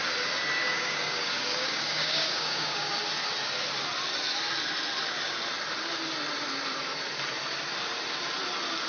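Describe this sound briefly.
OO-gauge model train running on its layout: a steady rumble and rattle of wheels rolling over the track.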